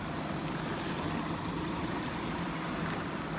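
Scania P230 street sweeper truck idling steadily, a constant low engine hum.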